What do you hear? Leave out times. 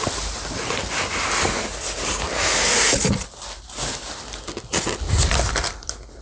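Cardboard and paper packaging rustling and crinkling as a boxed collectible is unpacked by hand.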